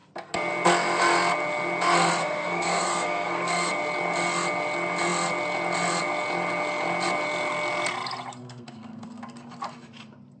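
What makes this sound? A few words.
drill press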